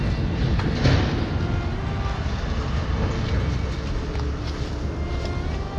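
Steady low rumble of road traffic, with a few crunching footsteps in dry leaves.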